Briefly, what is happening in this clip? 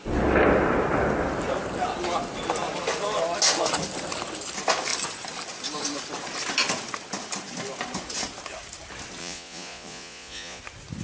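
Mortar firing.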